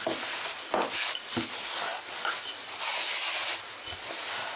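Wooden rolling pin rolling out pastry dough on a floured wooden board: a soft rubbing, rolling sound with a few light knocks of the pin against the board.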